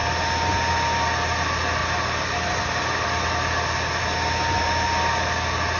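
Atomstack A10 Pro laser engraver running a job: the steady whir of its cooling fan, with a faint high motor whine that comes and goes twice as the head moves.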